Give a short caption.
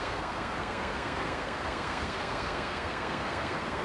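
Steady rush of fast-flowing river water, an even, unbroken roar.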